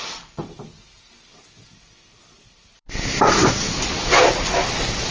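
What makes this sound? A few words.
cooking pot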